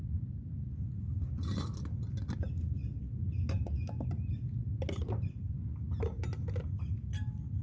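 Metal camping cookware clinking and knocking: a kettle, its lid and a cup handled and set down, in a string of irregular light clinks. Under it runs a steady low rumble.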